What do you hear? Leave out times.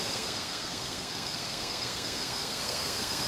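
Steady hiss with a thin, constant high whine above it and no other sound: the noise floor of a transfer of silent 8mm home-movie film.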